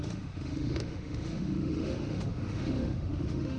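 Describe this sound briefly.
Dirt bike engine running while ridden over rough ground, the throttle rising and falling. Occasional knocks and clatter of the bike over the bumps.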